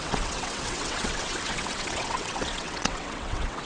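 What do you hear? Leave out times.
Rushing mountain stream, a steady hiss of water that starts abruptly after a moment of silence, with occasional footsteps on a stone path.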